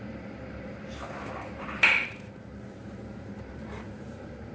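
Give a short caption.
A toddler handling kitchen pots and utensils, making scattered clanks and clinks.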